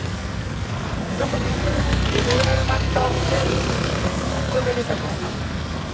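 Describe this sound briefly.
Indistinct talking between voices over the steady low hum of a stopped vehicle's running engine.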